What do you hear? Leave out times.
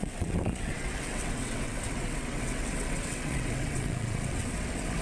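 Car on the move, heard from inside the cabin: steady engine and road rumble.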